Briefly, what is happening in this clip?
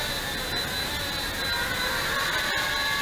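Blade Nano QX micro quadcopter in flight.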